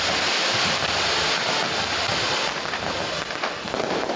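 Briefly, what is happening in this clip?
Ground fireworks spraying sparks with a steady loud hiss.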